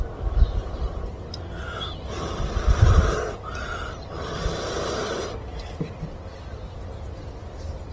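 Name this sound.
blowing breath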